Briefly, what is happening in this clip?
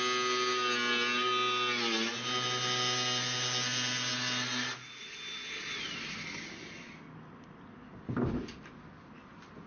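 Angle grinder with a cutting disc slicing through the sheet-steel roof of a van for a vent opening: a high motor whine whose pitch sags each time the disc bites into the metal. It runs in two long cuts.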